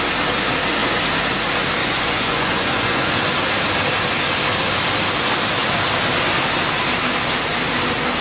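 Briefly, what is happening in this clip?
Waste radiator recycling line running, its crusher and air separator making a loud, steady, even rush of noise with a faint steady hum under it.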